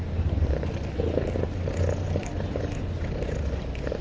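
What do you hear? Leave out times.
Domestic cat purring steadily in a low, continuous rumble while it grooms itself, with small soft licking clicks on top.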